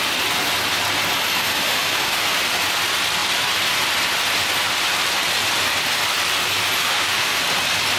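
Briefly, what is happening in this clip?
Märklin model trains running on the layout: a steady rolling hiss of metal wheels on track with a faint motor hum, slowly growing louder as a train comes closer.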